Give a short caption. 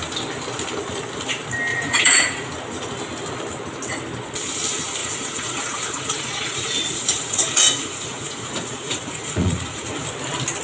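A metal spatula clinking and scraping against an iron kadai as an egg omelette fries in oil and is folded over.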